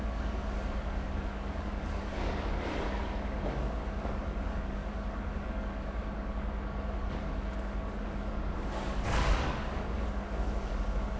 Place de Paris, Lyon, France - Couloir de parking SNCF Vaise
Dans les couloirs dune parking SNCF à Lyon Vaise (9e).